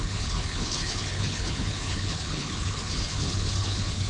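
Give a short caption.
Andrew Barclay saddle-tank steam locomotive 'Swordfish' heard from its own footplate, working along with quick, regular exhaust beats over a constant steam hiss.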